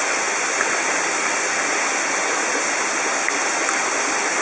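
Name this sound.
rushing noise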